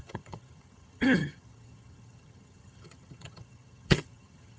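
Computer keyboard typing: a few light key clicks, then more a few seconds in, and one louder single keystroke about four seconds in as the command is entered. A brief throat sound a little over a second in.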